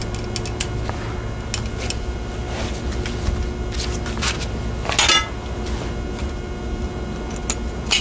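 Metal kitchen tongs clicking and clacking as husk leaves are pulled off a hot ear of corn on a wooden cutting board, with a louder clatter about five seconds in and another near the end.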